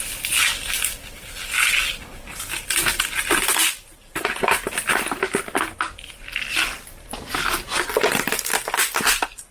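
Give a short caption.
Packaging of a Cup Noodles instant noodle cup being torn open and crinkled: irregular crackling and rustling with many sharp crackles, in bursts.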